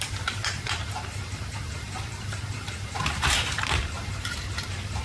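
A few faint clicks and taps from a pen-type brake fluid tester's end cap being pushed back on and the tester being handled, with a small cluster of clicks about three seconds in.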